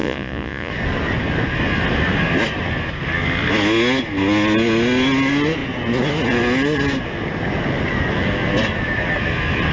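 Yamaha YZ250 single-cylinder two-stroke motocross engine under way, revving up and down as the bike is ridden. Its pitch climbs in several quick runs near the middle.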